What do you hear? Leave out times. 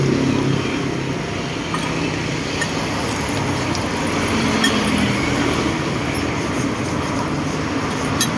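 Road traffic passing close by, swelling and fading several times.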